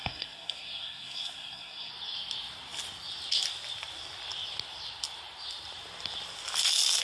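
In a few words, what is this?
outdoor ambience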